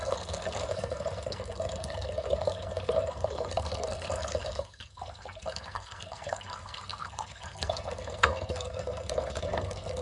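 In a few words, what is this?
water tap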